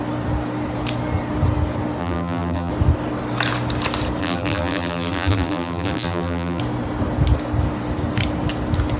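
Scattered light clicks and taps, a small cluster about three and a half to four and a half seconds in and a few more later, over a faint steady hum.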